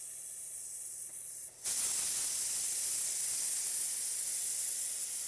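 Compressed-air media blaster wand firing walnut shell grit onto concrete: a loud hiss of air and blasting media. A short burst at the start, then a steadier hiss that gets much louder about two seconds in and holds.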